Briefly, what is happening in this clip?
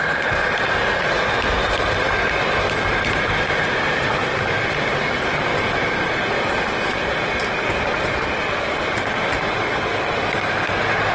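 Sound module of a gauge 1 V100 model diesel locomotive, played through the model's small loudspeaker.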